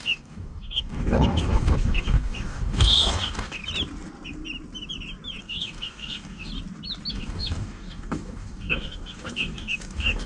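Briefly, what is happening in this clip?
A brood of baby chicks peeping continuously in many rapid, short, high chirps, with frequent light taps and knocks throughout.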